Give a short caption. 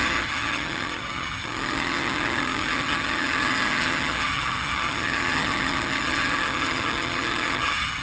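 Dirt bike engine running hard on a gravel track, its pitch rising and falling again and again as the rider revs it and shifts. A steady rush of wind and tyre noise sits under it.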